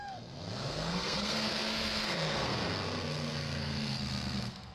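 Race boat's engine passing at speed: it grows louder, is loudest about two seconds in, drops in pitch as the boat goes by, then cuts off suddenly near the end.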